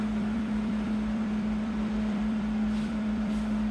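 Hobart Handler 210 MVP MIG welder switched on and idling with no arc struck: a steady hum on one clear note from its cooling fan and transformer.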